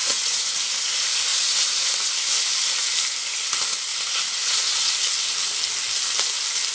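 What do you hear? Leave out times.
Smoked honey-cured streaky bacon rashers sizzling in a frying pan, a steady hiss, with a few sharp clicks as tongs turn the rashers.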